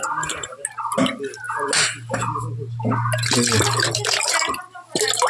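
A small plastic bottle dunked again and again into a bucket of water, gurgling as it fills and splashing as it is emptied back, rinsing the last of the decomposer culture into the water. Irregular sharp plops and drips, with a low steady hum underneath.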